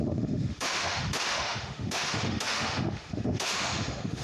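A handgun fired six times in three quick pairs (double taps), the two shots of each pair about half a second apart.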